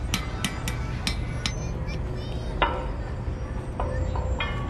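Blacksmith's hand hammer striking an iron scroll bar on an anvil, each blow ringing metallically. A quick run of about five blows comes in the first second and a half, then a single heavier blow about three seconds in, and two lighter ones near the end.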